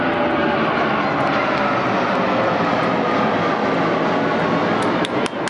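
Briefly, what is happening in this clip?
Jet aircraft passing overhead.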